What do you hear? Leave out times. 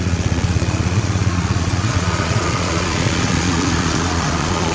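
Steady low rumble of motor traffic, running on without a break.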